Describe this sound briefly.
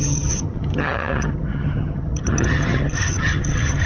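Fishing reel working under the load of a big fish on the line: a steady mechanical whir with clicking.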